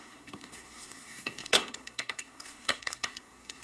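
Irregular small clicks and light knocks from a white plastic stick blender being handled and its switch pressed, with no motor starting: the blender is dead.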